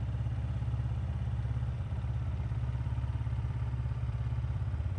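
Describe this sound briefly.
Yamaha XSR125's 125 cc single-cylinder four-stroke engine idling steadily.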